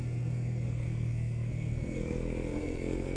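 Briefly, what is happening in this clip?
Suzuki GSX-R125's single-cylinder engine, fitted with an aftermarket muffler, heard from the rider's seat while riding. The revs climb in each gear and drop sharply at the gear changes, several times over.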